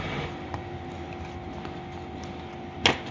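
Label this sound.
wooden piece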